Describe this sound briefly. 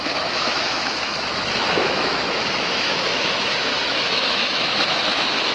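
Small sea waves breaking and washing over rocks at the shoreline: a steady rushing of surf that swells and eases as each wave comes in.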